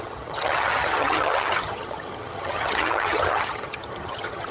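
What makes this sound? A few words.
wind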